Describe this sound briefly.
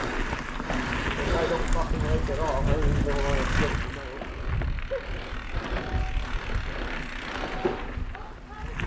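Mountain bike rolling along a dirt singletrack: knobby-tyre noise and wind rumble on the handlebar-mounted camera, with scattered clicks and rattles from the bike over bumps.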